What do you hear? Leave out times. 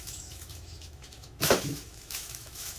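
Kittens playing: scattered thumps, scrabbles and rustles as their paws land on and scramble over a cardboard box and play toys.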